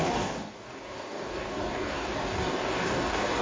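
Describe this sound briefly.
A Class 66 diesel locomotive's two-stroke V12 engine running as it approaches at the head of a container train. It grows steadily louder.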